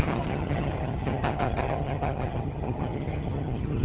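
London Underground Piccadilly line train running through its deep-level tunnel, heard from inside a carriage: a loud, steady rumble of wheels on rails. A run of rattling clicks comes about one to two and a half seconds in.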